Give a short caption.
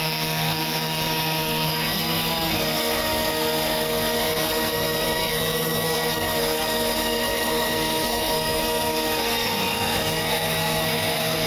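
CNC gantry milling machine's spindle and end mill cutting aluminium: a steady mechanical whine made of many tones, whose pitches change several times as the machine moves.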